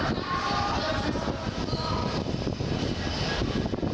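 Railway station ambience heard from a foot-over bridge: a loud, steady roar with indistinct voices mixed in.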